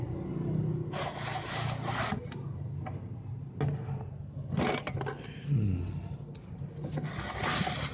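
A cotton cloth rustling in two spells and a few sharp clicks and knocks of metal cookware as the lid of a black cooking pot in a box solar cooker is opened; the loudest click comes about four and a half seconds in.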